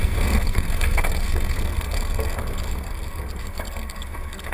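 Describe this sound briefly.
A 2012 Jeep driving on dirt and gravel, heard from a hood-mounted camera as a steady low rumble of wind and road noise on the microphone.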